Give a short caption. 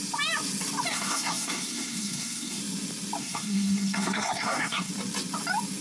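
Chopped vegetables sizzling with a steady hiss in an iron kadhai on a gas burner as a spatula stirs them.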